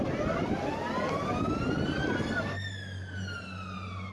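Emergency-vehicle siren wailing, gliding slowly down, back up over a couple of seconds and down again, over a busy low rumble. It cuts off suddenly near the end, leaving near silence.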